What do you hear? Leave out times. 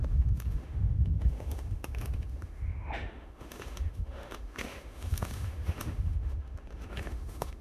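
Footsteps crunching over dry pine needles and twigs on a forest floor, with many small snaps and crackles of breaking twigs.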